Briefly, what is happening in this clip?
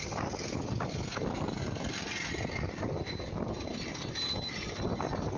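Strong dust-storm wind buffeting the microphone, mixed with the noise of the vehicle it is recorded from, a dense, steady rumble with rapid flutter.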